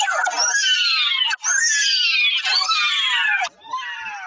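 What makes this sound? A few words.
voice clip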